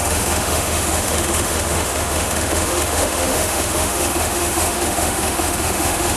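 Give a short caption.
Wheeled front-loader tractor's diesel engine running steadily at low revs, with a few faint bird chirps over it.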